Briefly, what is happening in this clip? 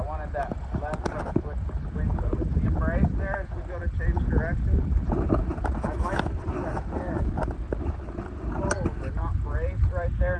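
A man's voice talking, too faint or unclear to be written down, over steady wind rumble on the microphone.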